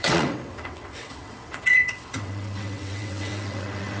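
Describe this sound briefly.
Microwave oven being loaded and started: a clatter as the cabbage goes in.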